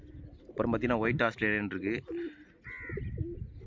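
A flock of domestic pigeons cooing.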